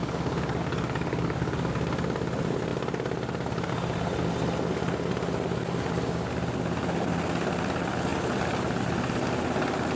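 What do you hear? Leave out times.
Sikorsky S-92 search-and-rescue helicopter hovering.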